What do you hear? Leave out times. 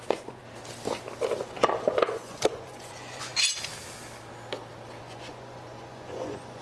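Metal bar clamps clicking and clanking as their jaws are slid into place and tightened onto a glued-up wooden case, in a string of sharp knocks, over a steady low hum.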